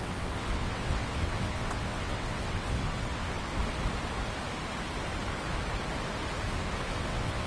Szczawnica, Polska - Summer Storm in Mountains
Summer storm in the Beskidy mountains. Recorded with Zoom H2n